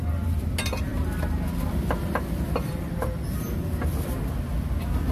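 A steel cleaver chopping through meat and cucumber onto a wooden chopping block: several sharp, irregular knocks over a steady low rumble.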